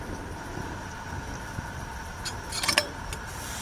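A few light metallic clicks and clinks about two and a half to three seconds in, from the snuffer lid and fittings of a small brass alcohol burner being handled to put out its flame, over a faint steady low rumble.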